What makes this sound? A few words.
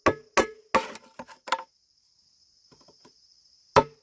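bamboo chopping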